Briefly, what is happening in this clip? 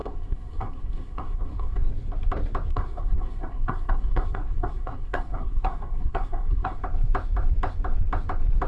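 Hand screwdriver driving a mounting screw through a thermostat base into a wooden stud.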